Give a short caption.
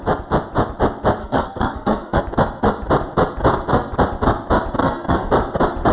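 Model train running on its track.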